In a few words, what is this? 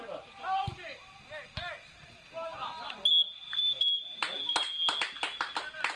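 referee whistle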